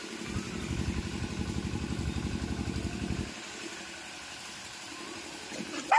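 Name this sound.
animal call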